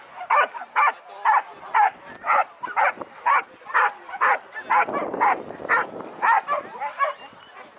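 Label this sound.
dog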